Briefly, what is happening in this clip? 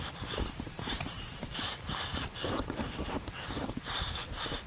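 Wind rumbling on a head-mounted camera's microphone, with irregular scrapes and knocks of boots and hands on rock and the climber's breathing while scrambling along a rocky ridge.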